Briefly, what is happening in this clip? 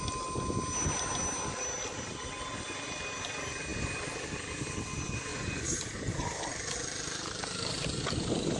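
Brushless motor and drivetrain of an Axial SCX10.2 scale crawler whining as it crawls up rock.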